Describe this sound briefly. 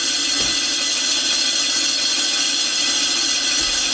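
Gural cheese slicer's circular blade being sharpened while it spins. A low motor hum.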